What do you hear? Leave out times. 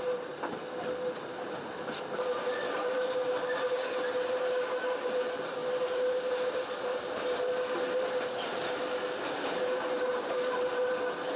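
Early-1900s wooden narrow-gauge carriages of a steam-hauled train rolling along the track, heard from a carriage window: a steady rumble with wheels clicking over rail joints.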